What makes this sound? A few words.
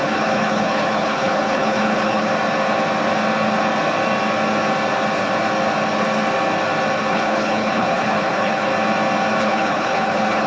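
machine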